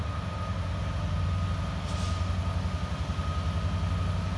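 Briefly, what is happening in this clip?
Two CN EMD SD75I diesel-electric locomotives, with 16-cylinder two-stroke EMD 710 engines, running at low power as the train approaches slowly.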